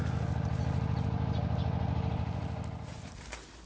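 An engine running with a low, rapid, even beat, fading away over the last second or so.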